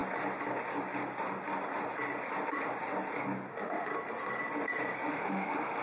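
Wire whisk beating a runny cake batter of eggs, sugar, cream and melted butter, before the flour goes in: steady swishing with light clicking of the wires against the bowl, and a couple of sharper clicks about four and five seconds in.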